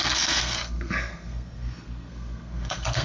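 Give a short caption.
Brief rustling and scraping.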